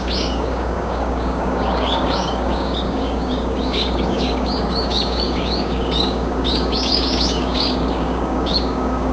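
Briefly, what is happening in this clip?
Small birds chirping in quick clusters of short high notes, over a steady low background rumble.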